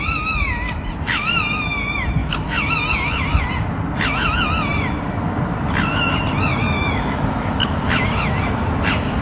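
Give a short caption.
Two red foxes in a squabble, calling at each other: a run of about eight high-pitched, wavering calls.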